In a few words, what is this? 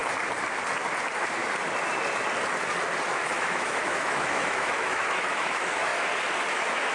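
crowd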